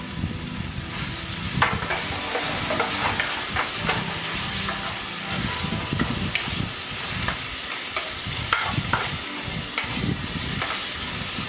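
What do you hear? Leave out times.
Chicken strips sizzling in hot oil in a nonstick pan, a steady frying hiss, while a wooden spatula stirs them with frequent short scrapes and taps against the pan.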